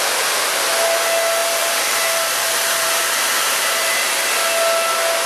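Brother TC-S2DN-O CNC machining centre face-milling aluminium with a 125 mm face mill spinning at 8000 rpm: a steady, loud cutting noise with a faint steady tone through it.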